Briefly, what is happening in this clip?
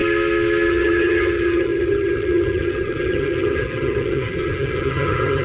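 Steam locomotive whistle.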